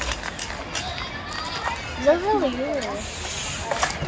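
Trials bike hopping on its back wheel and up onto a metal-topped bench, with a few light knocks and clicks from its tyres and brakes. A short wordless wavering voice sound comes from a person a little past the middle.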